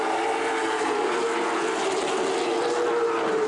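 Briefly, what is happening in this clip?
Racing super trucks running flat out on an oval, their engines loud and continuous.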